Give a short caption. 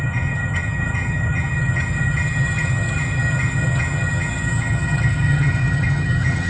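Freight train approaching and passing over a level crossing.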